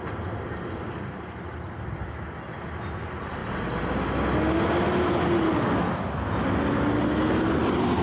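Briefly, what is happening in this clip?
Street traffic: cars and pickup trucks driving past.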